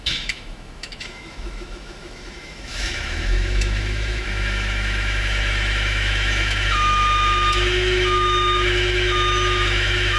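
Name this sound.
reversing alarm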